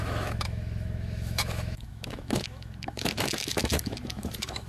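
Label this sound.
car engine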